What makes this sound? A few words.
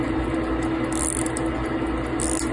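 watch crown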